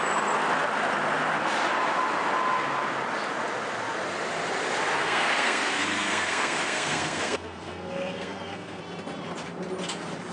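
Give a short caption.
Street traffic noise as cars and a trolleybus pass close by on a wet road.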